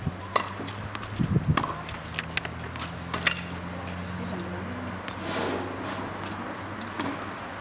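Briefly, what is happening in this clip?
Tennis ball being struck by rackets and bouncing on a hard court in a wheelchair tennis rally.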